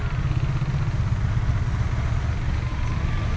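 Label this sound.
bus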